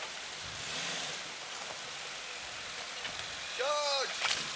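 Suzuki SJ 4x4's engine running at low revs as it crawls along a muddy track. About four seconds in, a short rising-and-falling call from a person's voice.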